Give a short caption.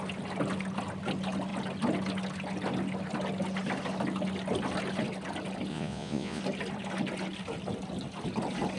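Small boat under way: a motor hums at one steady pitch throughout, under the splashing and lapping of water against the hull.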